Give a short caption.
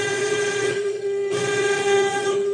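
Small desktop CNC router (Jcut-3030) with its spindle running at a steady whine.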